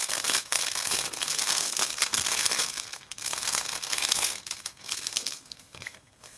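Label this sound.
plastic bag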